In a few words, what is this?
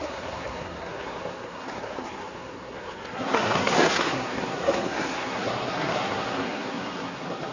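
sea waves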